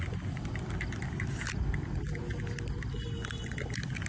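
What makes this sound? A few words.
ambient noise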